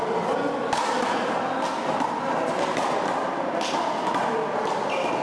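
A handball rally: the rubber handball is struck by hand and smacks off the court walls, giving sharp echoing whacks about a second apart over a steady reverberant room noise.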